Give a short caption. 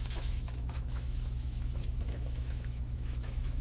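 Paper pages of a picture book being turned and handled, a run of short dry rustles and crackles, over a steady low hum.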